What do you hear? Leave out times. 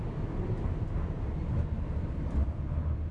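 Passenger train running, heard from inside the car: a steady low rumble with a few faint ticks and rattles.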